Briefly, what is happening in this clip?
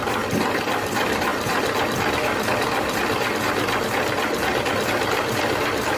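Homemade single-cylinder petrol engine, its cylinder made from a jeep wheel cylinder, running steadily with a fast, even clatter.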